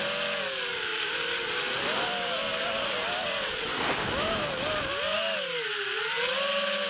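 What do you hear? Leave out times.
Brushless motors and propellers of a 250 mm FPV race quadcopter (Racerstar 2204 2300KV motors, 5045 props) whining over a steady rush of air.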